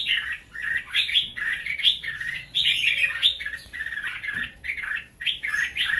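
Red-whiskered bulbul singing: a near-continuous run of short, warbled, chirping phrases with brief pauses between them.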